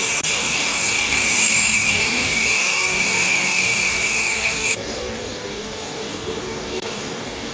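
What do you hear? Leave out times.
Building-site machine noise: a steady hum and hiss.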